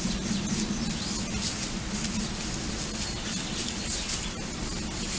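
Wild boars rooting and moving through leaf litter: faint rustling with a few soft clicks over the trail camera's steady hiss and low hum.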